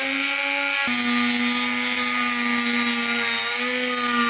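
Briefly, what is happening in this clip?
Rotary tool spinning a small abrasive sanding drum against the rusty cast-metal handle of an old hacksaw frame, a steady high whine with a grinding rub. Its pitch wavers and dips as the drum is pressed into the metal, and jumps abruptly a few times.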